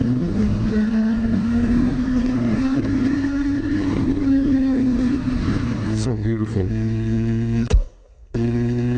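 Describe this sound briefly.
BMW S1000RR inline-four sportbike engine running at steady cruising revs, its pitch drifting slowly up and down, with wind noise on the bike-mounted microphone.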